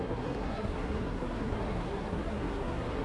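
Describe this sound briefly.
Stormy sea ambience.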